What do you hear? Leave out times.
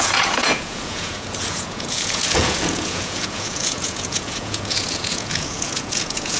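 Breakfast-table handling noises: bread crusts being pulled off by hand with soft tearing and rustling, and light clinks of a knife, plate and bowl.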